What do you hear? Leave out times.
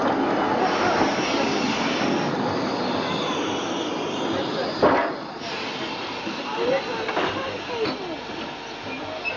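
A 15-inch gauge miniature steam train running along a station platform, with many people chattering.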